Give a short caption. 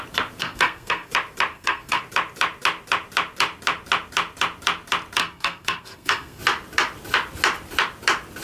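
Kitchen knife slicing a red onion on a wooden chopping board.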